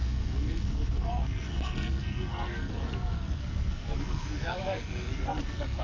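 Wind rumbling on the microphone, with voices calling out now and then across the field.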